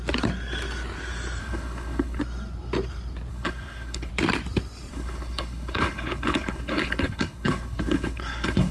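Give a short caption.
Paper and plastic being handled: a VHS tape's paper insert rustling and a clear plastic clamshell case clicking and tapping.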